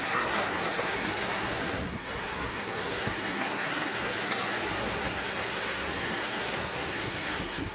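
Tri-ang model Class 8P 'Princess' steam locomotive running along the track, a steady noisy rumble of its motor and wheels on the rails with a few small clicks.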